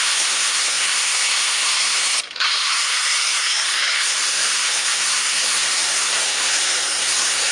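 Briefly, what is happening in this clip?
Electric angle grinder with a thin abrasive cutting disc slicing through a woven carbon-fibre kayak paddle shaft: a steady high-pitched grinding hiss.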